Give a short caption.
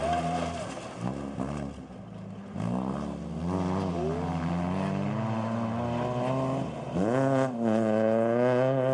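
Rally car engines revving hard on a gravel stage, the pitch climbing and dropping again and again through gear changes and lifts as the cars pass.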